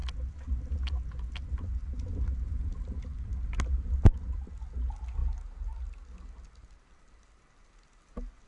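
Underwater sound of a freediver swimming up to the surface: a low rumble of moving water with scattered clicks and ticks, and one sharp click a little before the middle. The rumble drops away about two-thirds through, leaving quieter water noise.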